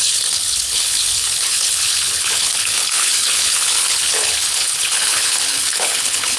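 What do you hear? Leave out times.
Contents of a wok frying in hot oil.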